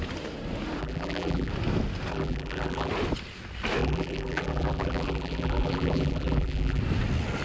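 Wind rushing over the microphone of a mountain bike riding fast down a dirt trail, with the rumble of the tyres on the ground and a few short knocks from bumps.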